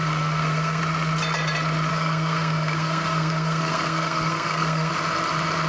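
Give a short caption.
An electric blender's motor grinding bitter gourd for juice.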